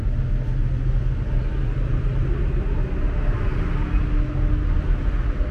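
City street traffic noise: a steady low rumble of passing cars, swelling a little about halfway through as a vehicle goes by.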